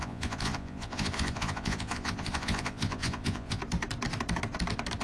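Fast typing on a computer keyboard: a quick, uneven run of keystroke clicks that stops abruptly near the end.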